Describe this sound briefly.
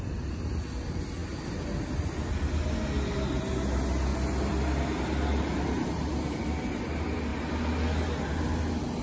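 Northern Ireland Railways diesel multiple unit running past close by, a low engine rumble with wheel and rail noise.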